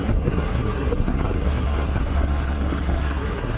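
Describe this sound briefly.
Car driving slowly, with steady road and wind noise heard from inside the cabin.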